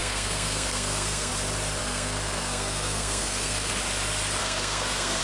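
Steady rain falling, an even hiss, with a low hum underneath.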